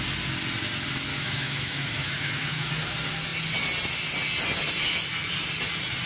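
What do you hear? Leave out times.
Steady, harsh hissing and rasping from metalwork on the steel tube frame of a motorcycle cart.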